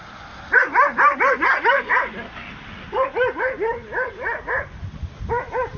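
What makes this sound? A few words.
dog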